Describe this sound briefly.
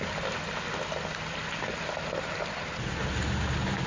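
Trucks running over rough ground in a series of short shots, each with engine and tyre noise. First comes engine and road noise from inside a cab.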